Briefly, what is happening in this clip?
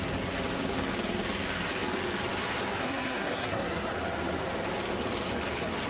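Japan Coast Guard helicopter flying close past, a steady rotor and turbine noise with a faint high whine that rises and falls as it goes by. People talk over it.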